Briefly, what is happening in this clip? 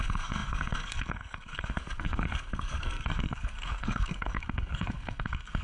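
Pool water splashing and sloshing close around a small dog as it paddles, heard through a GoPro's waterproof housing strapped to the dog's back, with many sharp irregular splashes.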